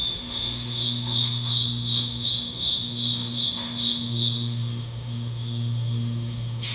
Tunnel, Ballwin, Missouri, USA - Koridorius
Recording from within a low 90 year old tunnel that passes under train tracks. A cricket marks time like the ticking of a clock. Biophonic and anthrophonic sounds captured internal and external to the corridor. Internal: cricket, footsteps. External: birds, katydids, airplane, voices.
Missouri, United States of America, 27 September 2020